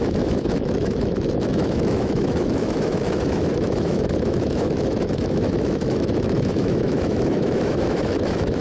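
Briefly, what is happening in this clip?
Motorcycle riding at road speed.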